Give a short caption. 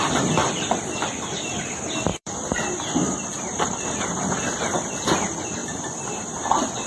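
Steady high-pitched drone of insects, with scattered faint short sounds beneath it.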